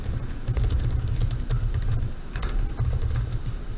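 Computer keyboard typing: a run of key clicks that come in quick clusters with brief pauses between them.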